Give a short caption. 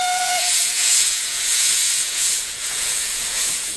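1895 narrow-gauge steam locomotive starting its train: a short high whistle and a brief toot.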